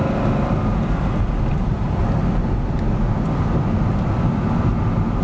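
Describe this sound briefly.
The 400 hp LS2 V8 of a 2005 Corvette Z51 with a six-speed manual, heard from inside the cabin on the move, mixed with tyre and road noise.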